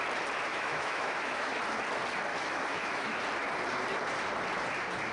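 Audience applauding, a steady continuous clapping from a roomful of people.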